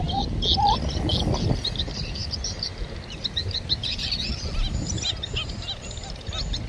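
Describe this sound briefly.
A flock of whistling ducks calling, with many short, high whistles overlapping throughout.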